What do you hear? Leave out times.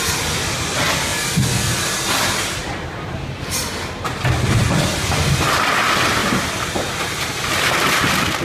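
Factory assembly-line noise.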